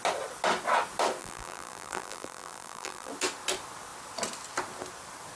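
Light clicks and taps of a steel tape measure and a metal rule being handled against the bare sheet-metal floor and ribs of a van's cargo area: a quick cluster of clicks about a second in, then scattered single ticks.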